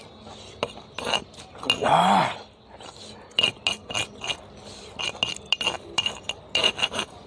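Pestle striking and grinding in a small mortar: irregular sharp clinks, coming quickly between about three and a half and five seconds in and again near the end. About two seconds in, a man gives one short voiced 'aah' that rises and falls in pitch.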